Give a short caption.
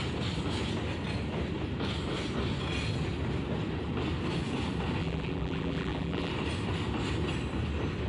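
Coal hopper wagons of a long freight train rolling past close by, a steady rumble of wheels on rail with repeated clacks as the wheels cross the rail joints.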